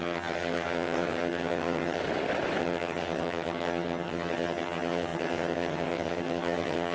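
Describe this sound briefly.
Heavy rain pouring down, a loud, steady, unbroken downpour.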